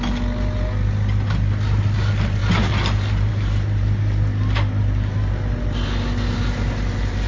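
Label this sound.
excavator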